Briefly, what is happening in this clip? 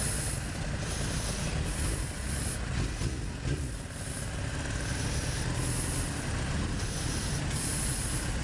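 Suzuki GSX-R 1000 K3 inline-four engine running steadily at low revs while creeping through stopped traffic. The engine is running hot, its gauge reading 86 degrees.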